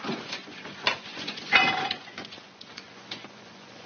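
Glass bottles knocking and clinking as they are handed up and set on a shelf. There are several light knocks, and a louder ringing clink a little under two seconds in. A faint steady hum runs underneath.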